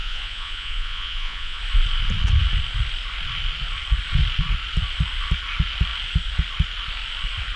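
Night forest chorus: a steady high-pitched chirring, the 'kacha kacha' noise that is taken for bats, with low thumps and, in the second half, a fast run of low pulses.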